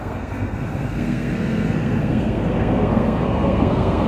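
Engine of an Ashok Leyland Bada Dost pickup truck running, with a steady low rumble that grows gradually louder.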